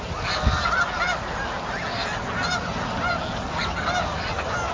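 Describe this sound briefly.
A large flock of snow geese calling: a dense, continuous chorus of many overlapping short honks.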